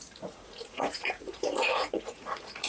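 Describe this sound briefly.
Eating sounds from tteokbokki, kimbap and fried snacks: wet, sticky chewing and mouth smacks, many short irregular clicks.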